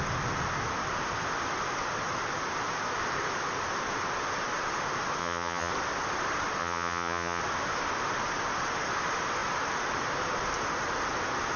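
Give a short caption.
Heavy rain falling steadily and loudly.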